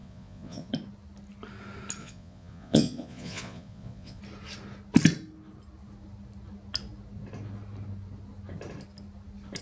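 Scattered clinks and taps of small steel hand tools against a steel housing as a large seal is worked into its groove, about eight in all, the loudest two a little over two and a half seconds in and about five seconds in, over a faint steady hum.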